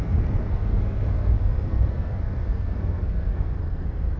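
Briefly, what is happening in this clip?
Honda Deauville V-twin motorcycle riding along: a steady engine rumble mixed with rushing wind noise on the microphone.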